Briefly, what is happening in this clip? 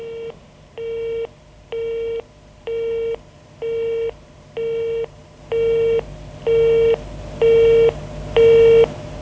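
Telephone busy tone.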